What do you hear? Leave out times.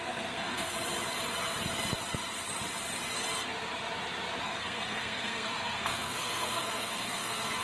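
Swing-blade sawmill running and cutting a barkless meranti log. A steady machine noise throughout.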